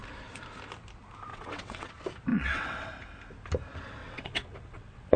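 Scattered metallic clicks and knocks as a Suzuki RG500 gearbox cassette is worked by hand out of the crankcase, with a short scrape about two seconds in. The sharpest knock comes near the end.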